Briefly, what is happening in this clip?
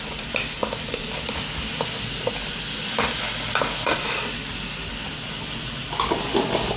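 Baking soda fizzing in an acidic citric acid solution in a drinking glass: a steady hiss of bubbles as the acid and base react. A metal spoon clinks against the glass now and then.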